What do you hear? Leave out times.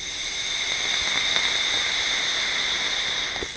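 A long draw on an e-cigarette.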